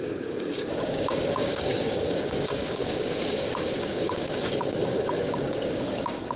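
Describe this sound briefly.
Curry base of onions and chili powder frying in a metal pan, with a steady sizzle.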